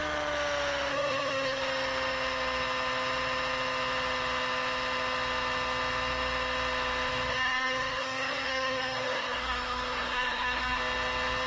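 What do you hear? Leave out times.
A 600-size nitro RC helicopter in flight: its two-stroke glow engine runs at a steady high speed, with the whine of the spinning rotors and drivetrain.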